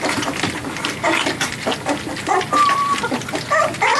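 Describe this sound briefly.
A litter of puppies eating wet puppy mush from plates, a steady patter of small lapping and slurping clicks.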